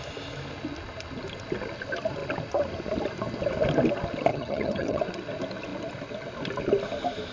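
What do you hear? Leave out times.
Underwater sound picked up through a camera housing.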